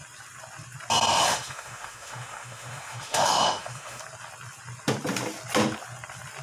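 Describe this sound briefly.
A metal utensil knocking and scraping against a cooking pot.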